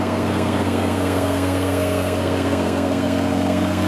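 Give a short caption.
Boom crane truck's engine running steadily.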